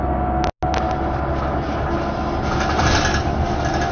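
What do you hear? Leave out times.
Interior sound of a 2013 BredaMenarinibus Avancity+ CNG city bus under way: a steady low engine hum with road noise.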